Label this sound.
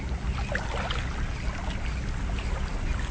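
wind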